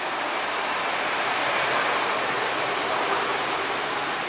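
Steady, even rushing noise of a bus interchange's ambience, with no distinct events standing out.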